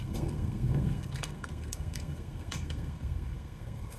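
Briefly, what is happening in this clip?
Plastic piping bag crinkling and clicking as it is squeezed, with scattered sharp crackles as blue slime is pressed out into a plastic bowl.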